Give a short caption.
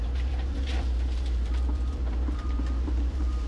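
Hyundai 140 excavator's diesel engine running steadily under load, heard from inside the cab.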